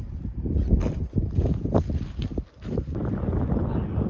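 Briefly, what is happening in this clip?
Wind buffeting the microphone outdoors, with scattered knocks and indistinct voices.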